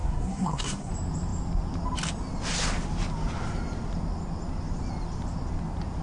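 A photo camera's shutter clicks three times, each click just after a short beep, the first two close together and the third several seconds later. A steady low rumble runs underneath.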